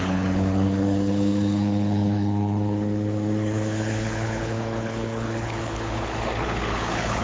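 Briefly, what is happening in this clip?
A convoy of cars driving past close by, one after another. The first car's engine note falls in pitch as it goes by, and the passing noise swells and fades several times before easing off.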